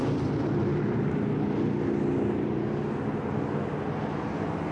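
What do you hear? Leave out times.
Diesel engine of a Fleetwood Revolution LE diesel-pusher motorhome running steadily at the rear, its low pitch wavering a little.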